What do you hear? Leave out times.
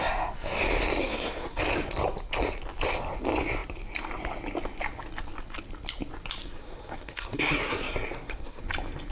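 Close-miked mukbang eating: a person chewing and biting food from chopsticks, with many small wet mouth clicks.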